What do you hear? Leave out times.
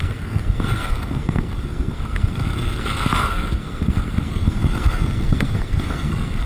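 Skis hissing and scraping over groomed snow during a run.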